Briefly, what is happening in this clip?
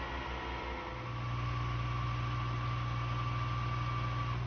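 Bucket truck engine running to power the Hi-Ranger boom's hydraulics.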